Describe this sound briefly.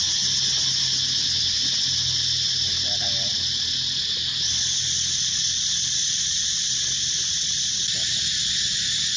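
A steady, high-pitched chorus of insects shrilling.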